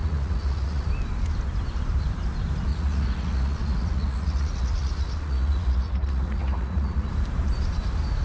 hochdahl, neanderkirche, friedhof
project: :resonanzen - neanderland soundmap nrw: social ambiences/ listen to the people - in & outdoor nearfield recordings